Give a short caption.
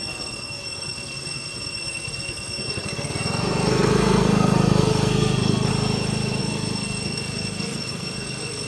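A motor vehicle passing along the road.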